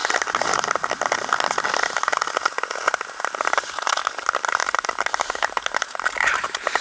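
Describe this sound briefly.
Ice skate blades scraping and crackling on an outdoor natural-ice track as the skater strokes along: a continuous gritty crunching.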